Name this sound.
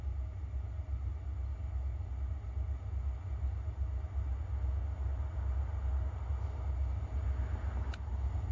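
diesel locomotive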